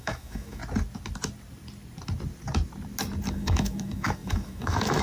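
Scattered light clicks and taps of toy packaging being handled and opened.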